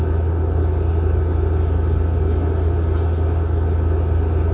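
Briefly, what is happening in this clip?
A steady low hum with faint even background noise, unchanging throughout: room tone without speech.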